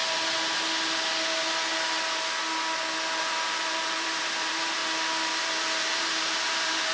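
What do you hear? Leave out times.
16-inch SPAL electric pusher fan on a car radiator running: a steady rush of air over a constant motor hum.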